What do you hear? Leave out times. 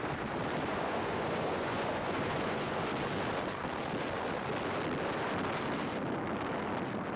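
Wind rushing over the microphone on a moving Kawasaki Barako motorcycle, mixed with its running engine and road noise.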